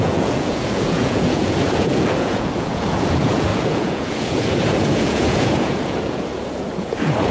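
Wind rushing over the microphone with water noise, swelling and easing, strongest about seven seconds in.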